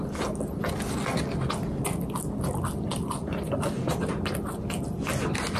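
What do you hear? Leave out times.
Close-up chewing of a crispy fried chicken sandwich.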